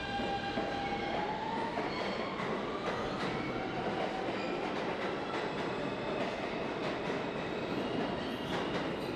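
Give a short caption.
R160 subway train pulling out of an underground station: the electric whine of its traction motors rises in pitch as it starts moving, over a loud rumble of wheels on rail.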